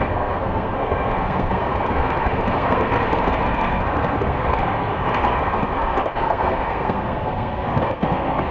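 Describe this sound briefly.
Steady running noise of a moving Indian Railways passenger train, heard from an open coach doorway: wheels on the rails and rushing air, unbroken throughout.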